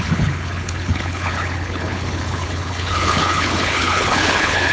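Gulls calling in short, repeated cries from about three seconds in, over the steady wash of surf on the beach and a low steady hum. A few soft thumps near the start.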